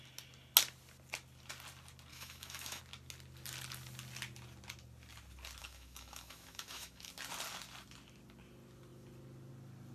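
A clear plastic packaging bag crinkling and crackling as it is handled and opened, with a sharp click about half a second in.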